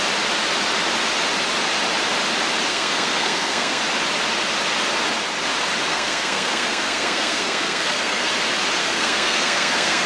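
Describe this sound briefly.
Steady rain falling as a dense, even hiss, with no single drops standing out.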